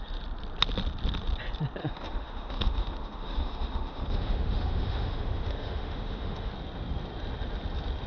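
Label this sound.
bicycle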